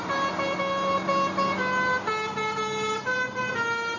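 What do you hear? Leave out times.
Heavy bus engines labouring and revving up a winding hill, their pitch rising and falling, with motorcycles among them.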